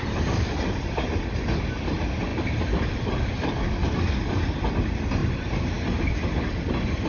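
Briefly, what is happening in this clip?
Tank cars of a freight oil train rolling in reverse across a steel girder bridge: a steady, continuous rumble of wheels on rail.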